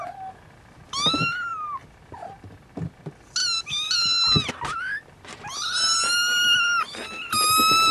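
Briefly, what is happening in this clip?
Siamese kittens meowing over and over in high, thin calls, often several at once, with a few lower, shorter meows mixed in.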